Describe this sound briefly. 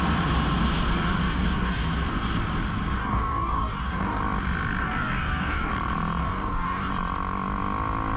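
Kawasaki KX250F four-stroke single-cylinder dirt bike engine running hard, heard from on board, its revs rising and falling again and again as the bike is ridden around a motocross track.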